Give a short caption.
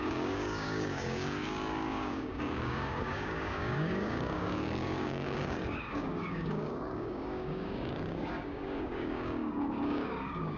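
A car's engine revving hard and falling again, over and over, as it spins its tyres through burnout donuts.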